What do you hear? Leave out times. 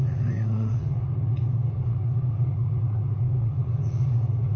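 A steady low hum.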